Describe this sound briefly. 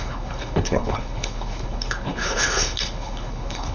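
Close-miked sounds of ice cream being eaten from small cups with plastic spoons.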